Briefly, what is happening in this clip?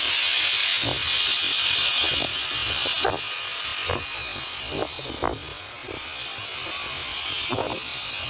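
Floatplane engine heard from across the water: a steady, high-pitched drone.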